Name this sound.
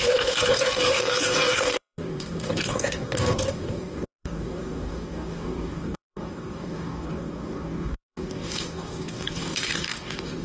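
kitchen tap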